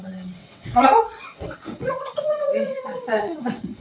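A person's voice in short bursts, then a long whining call that slides down in pitch over about a second and a half near the end.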